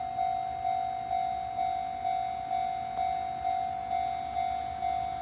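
Railway level-crossing warning bell ringing at an even pace, about two strokes a second, each stroke dying away before the next. The crossing alarm signals a train approaching.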